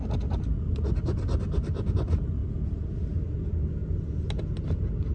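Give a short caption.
A coin scraping the coating off a lottery scratch-off ticket in rapid, repeated strokes.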